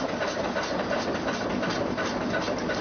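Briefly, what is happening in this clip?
Westside Lumber No. 12, an oil-fired Shay geared logging locomotive, running as heard from inside its cab: a loud, dense, steady chatter.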